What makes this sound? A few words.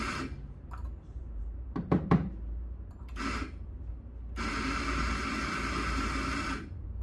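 coffee grinder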